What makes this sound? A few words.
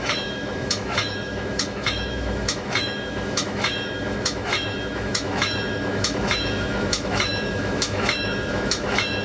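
locomotive bell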